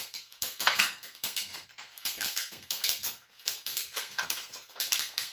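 A Lego gun firing rapidly, a fast, uneven run of sharp plastic clicks, mixed with the clatter of Lego bricks being knocked over as the shots hit the targets.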